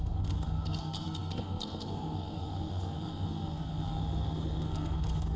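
Low steady hum with thin, steady higher tones above it and scattered faint clicks; the hum swells again near the end.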